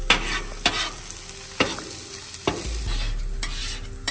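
Diced potatoes sizzling on a grill's griddle plate while a metal spatula scrapes under and flips them, with several sharp scrapes at uneven intervals.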